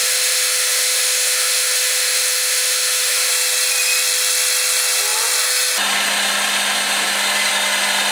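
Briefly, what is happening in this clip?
Metal lathe running steadily, a motor hum with a steady whine, while the spinning steel pen body is hand-finished with a file, cloth and abrasive paper.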